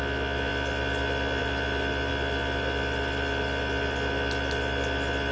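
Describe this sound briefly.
Mini benchtop centrifuge running at speed with its lid closed, spinning small tubes of cow blood to separate them into their components. A steady motor hum and whine with several fixed tones that does not change.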